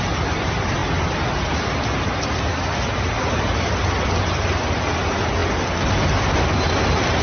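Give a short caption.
Steady heavy rainfall with a deep rumble underneath.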